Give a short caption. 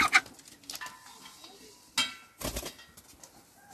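Chicken clucking.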